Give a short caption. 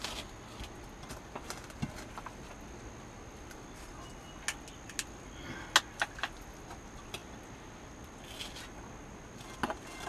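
Metal ladle and steel plates clinking and scraping as cooked rice is scooped from a pot and served: a dozen or so scattered sharp clinks over a steady low hiss.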